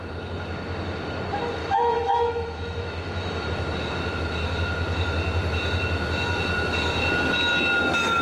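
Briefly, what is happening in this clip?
Rocky Mountaineer passenger train led by a diesel locomotive approaching and passing close by: engine rumble and wheel noise growing louder.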